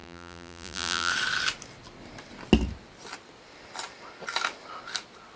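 Someone biting into and chewing a raw onion: faint crisp crunches and wet crackles from the mouth, with a sharp knock about two and a half seconds in.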